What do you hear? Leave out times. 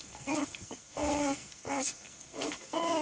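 Three-week-old Cavalier King Charles Spaniel puppies whimpering and squeaking as they play.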